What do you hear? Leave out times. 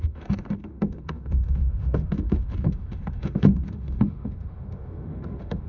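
Steady low rumble while a spinning reel is wound in on a kayak.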